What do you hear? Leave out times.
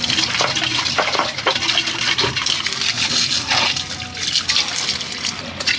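Water running from a garden hose while dishes are rinsed under it, with scattered clinks of glasses and mugs.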